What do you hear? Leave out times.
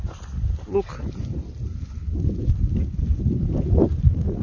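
Molten lava flow front crackling and clinking as its cooling crust breaks, over a low rumble of wind on the phone microphone.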